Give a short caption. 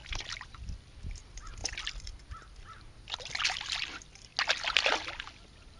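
Geese honking, many separate short calls at an irregular pace.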